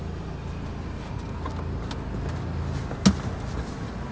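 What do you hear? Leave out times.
Iveco Stralis truck's 460 bhp Euro 6 diesel engine idling, a steady low hum heard inside the cab.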